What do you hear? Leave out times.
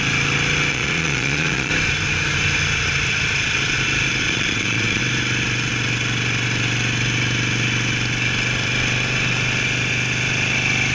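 Harley-Davidson Sportster Forty-Eight's air-cooled V-twin running steadily under way, heard from the rider's seat. The engine note changes briefly a few times as the throttle is worked through the bends.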